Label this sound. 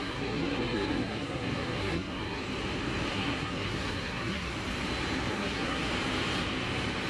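jet airliner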